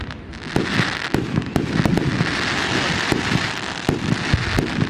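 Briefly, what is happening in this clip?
Aerial fireworks display: shells bursting in rapid, near-continuous succession, with crackling and sputtering between the bangs.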